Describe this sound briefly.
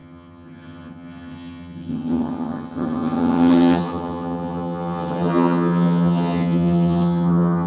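Rally car on a gravel road, approaching and passing close by, its engine revving up and dropping again and again as it is driven hard through the corner.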